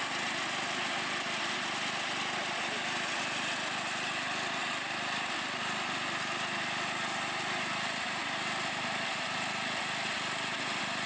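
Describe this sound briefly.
Stock Toro riding lawn mower's small engine running steadily as the mower is driven off-road over sand and through brush.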